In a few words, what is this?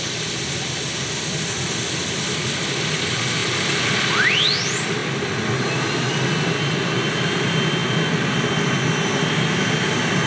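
tractor engine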